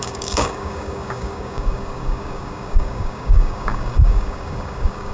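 One sharp click about half a second in, then irregular low thumps and rustle as a hand holds a sheet of lined paper close to the microphone, over a steady electrical hum.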